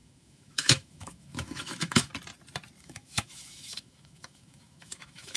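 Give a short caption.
A plastic CD jewel case and its paper booklet being handled.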